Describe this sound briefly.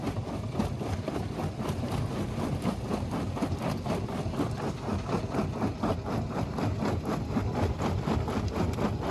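Stone jaw crusher running, its flywheel-driven jaw knocking in a fast, even rhythm as it works on rock.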